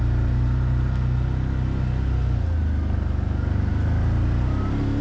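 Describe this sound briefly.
ODES 650 ATV's engine running under way, heard from the rider's seat, its pitch rising and falling a few times as the throttle opens and closes.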